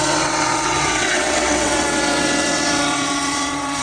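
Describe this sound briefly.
Align T-Rex 700 nitro radio-control helicopter in aerobatic flight: its two-stroke glow engine and rotor blades whine continuously, the pitch swooping up and down again and again.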